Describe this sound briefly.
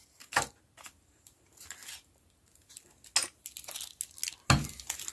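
Hands handling Pokémon TCG collection contents: a scattering of short knocks and rustles as items are picked up and set down.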